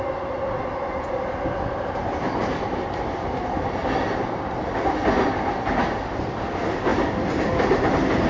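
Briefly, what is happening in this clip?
Running noise inside a JR East E233-7000 series electric train's motor car: wheels clacking over rail joints and the hum of its Mitsubishi IGBT-VVVF traction equipment, over very loud air conditioning.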